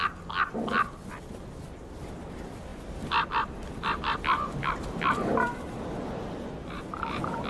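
Common ravens calling: runs of short, harsh croaks in quick succession, in three bouts with short pauses between them.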